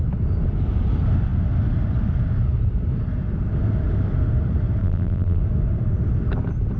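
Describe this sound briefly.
Wind rushing over the camera microphone in paragliding flight: a loud, steady low rumble.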